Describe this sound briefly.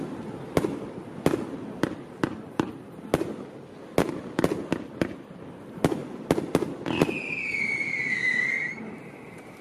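Celtic Fireworks 'Bring It On' 65-shot firework barrage cake firing.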